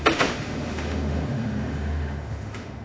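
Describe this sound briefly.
HSP Flying Fish RC touring car with a brushed 540 motor on a 2S battery, doing a speed run over rough, cracked concrete: the motor and drivetrain whine as it runs, with tyre noise and repeated sharp knocks as it bangs over the cracks and bumps.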